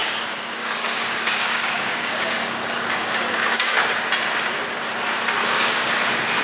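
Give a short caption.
Ice hockey play: skate blades scraping the ice with sticks and puck clacking in quick, irregular knocks.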